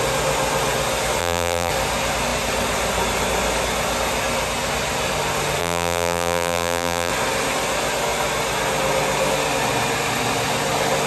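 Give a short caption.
Zipper counter-rotating brush floor machine running steadily, its motor humming and its brushes scrubbing a wet linoleum floor to strip years of built-up wax.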